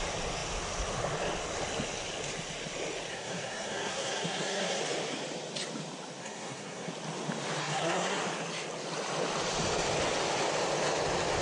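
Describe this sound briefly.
Small waves breaking and washing up a sandy beach.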